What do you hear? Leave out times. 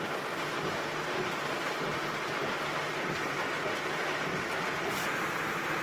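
Heavy rain on the roof and windshield of a pickup truck, heard from inside the cab as a steady hiss.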